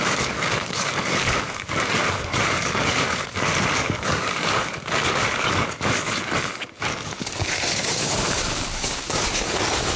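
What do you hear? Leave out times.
Crinkling and rustling of shelter fabric being handled.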